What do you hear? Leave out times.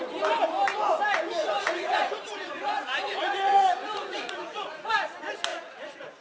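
Several people talking over one another in continuous chatter.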